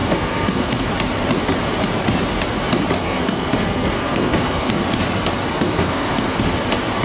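Parcel-sorting conveyor machinery running with a steady rumbling hiss and a regular clatter of sharp ticks, about two or three a second, while a cardboard box tumbles in place on the moving belt.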